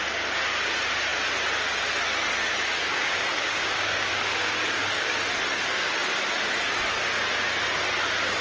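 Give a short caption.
Spray-plaster machine running with a low steady hum, under the loud, steady hiss of a hose-fed spray gun spraying plaster onto a wall.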